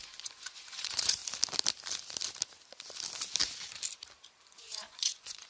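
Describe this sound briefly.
Clear plastic bag crinkling and rustling in irregular bursts as small packets of glass beads are rummaged through and pulled out of it.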